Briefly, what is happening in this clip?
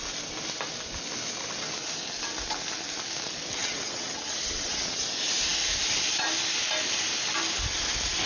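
A piece of turbot frying in a pan.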